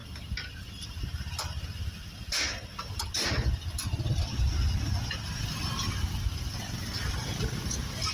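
Motorcycle engines idling close by in a steady low rumble, with a couple of brief rushing noises about two and three seconds in.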